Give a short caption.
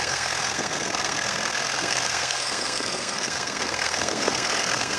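Nuffield (BMC) Mini tractor engine running steadily under load, pulling a two-furrow plough. It grows gradually louder as the tractor comes closer.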